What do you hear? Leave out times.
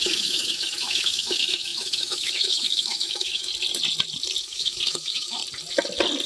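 Scattered knocks and clatter over water sounds.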